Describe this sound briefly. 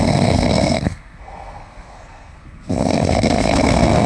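A sleeping cat snoring.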